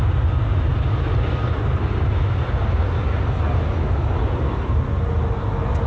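Airbus A321 airliner's jet engines rumbling steadily as it rolls out along the runway after touchdown, with a faint steady whine joining about three-quarters of the way through.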